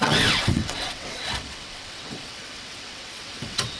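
A wooden siding board scraping and squeaking against the shed wall as it is worked into place. There is one loud scrape with a squeal about a quarter second in, then a few lighter knocks and rubs over the next second, and little after that.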